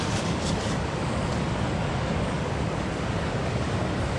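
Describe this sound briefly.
Steady rush of river water.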